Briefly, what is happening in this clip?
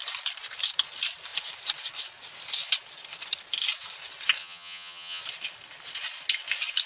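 Folded paper of a multicoloured modular origami model crinkling and rustling as it is worked by hand, with frequent small crackles and sharp clicks from the paper.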